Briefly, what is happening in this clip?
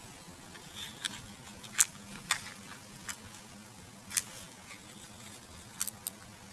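Small parts of a handheld barcode scanner's plastic housing, circuit board and battery pack being handled and fitted together: scattered sharp clicks and light taps over faint room noise.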